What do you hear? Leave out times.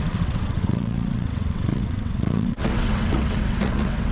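Road traffic.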